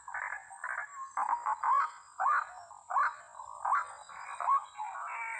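White-breasted waterhen calls: a rapid run of harsh notes, each with a quick rising tone, about one every two-thirds of a second, growing denser near the end. This is the ruak-ruak call used as a lure to draw waterhens to snares.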